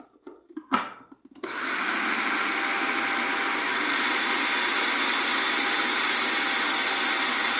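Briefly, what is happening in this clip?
Electric food processor running steadily, chopping a mixture of bulgur wheat and ground meat for kibe.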